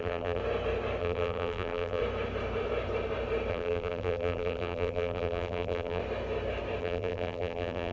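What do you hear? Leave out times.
Onboard sound system of a Lionel Vision Line Challenger O scale locomotive, giving a steady, unbroken mechanical running rumble with a constant hum.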